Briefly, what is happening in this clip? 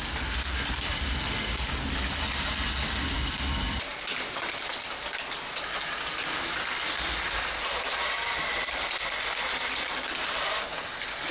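Small paper-covered legged robot moving, its motors and leg mechanism giving a dense, irregular run of mechanical clicks and ticks.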